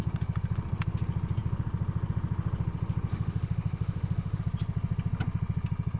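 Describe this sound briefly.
GTS 150 buggy's small 150 cc engine idling with a steady, even pulse, with a few light clicks over it.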